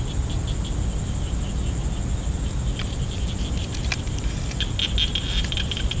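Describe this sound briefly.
Small wooden topwater frog lure being worked across a pond's surface, splashing and gurgling as it is pulled.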